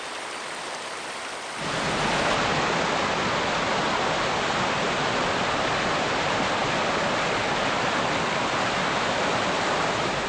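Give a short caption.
Rushing water of a stream, a steady hiss with a few faint high chirps.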